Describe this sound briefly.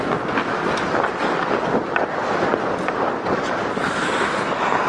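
Ice hockey skate blades gliding and scraping on rink ice as a steady rushing noise, with a few sharp clicks.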